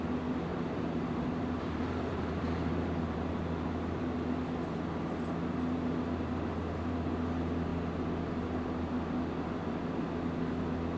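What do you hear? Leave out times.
Inside a Hiroshima Electric Railway 800 series tram: a steady mechanical hum from the car's electrical equipment and fans.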